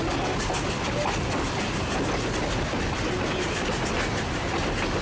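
Durango & Silverton narrow-gauge passenger train running: a steady rumble of coach wheels on the track with clickety-clack from the rail joints.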